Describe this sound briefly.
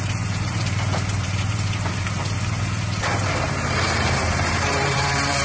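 Engine-driven pressure washer running steadily, with the hiss of its high-pressure spray striking a corrugated metal roof.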